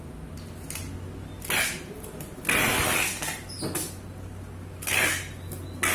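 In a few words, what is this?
packing tape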